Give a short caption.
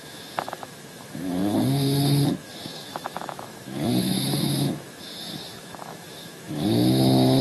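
Bulldog snoring in its sleep.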